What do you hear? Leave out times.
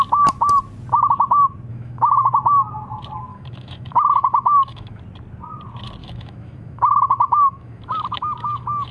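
Zebra dove (perkutut) cooing.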